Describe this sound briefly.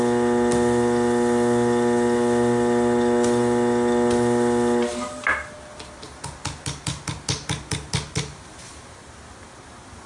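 Electric potter's wheel motor humming steadily.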